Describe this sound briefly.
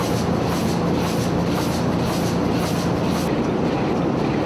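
Burmeister & Wain eight-cylinder opposed-piston two-stroke stationary diesel engine running at about 115 rpm: a loud, steady mechanical din with an even rhythmic clatter.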